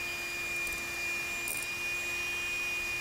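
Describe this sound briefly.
Electric hand mixer running steadily with a thin motor whine as its twin beaters whip eggs in a glass bowl.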